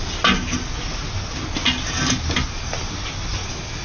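A few sharp clicks and knocks with light rattling from the metal frame of a pop-up gazebo being handled overhead, the loudest about half a second in and another just before two seconds.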